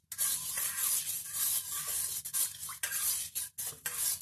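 Metal spoon stirring lemon-sugar water in a stainless steel pan, scraping and clinking against the pan, with brief pauses between strokes.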